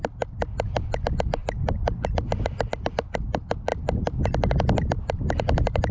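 Drumsticks playing a snare drumline exercise on a rubber practice pad: a fast, even stream of sharp taps, about eight a second, with some strokes accented. The taps start again just after a brief break.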